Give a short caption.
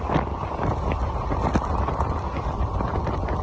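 Voltbike Yukon 750 fat-tyre e-bike rolling along a gravel road: a steady low rumble of the tyres on loose gravel, with scattered sharp clicks of stones and small rattles.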